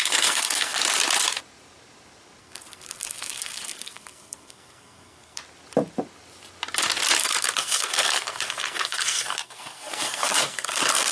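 Plastic MRE ration-heater sleeve and the entree's paper carton crinkling as they are handled and the entree is pushed into the sleeve. The crinkling stops about one and a half seconds in, leaving a few faint rustles and two soft knocks, then picks up again about six and a half seconds in.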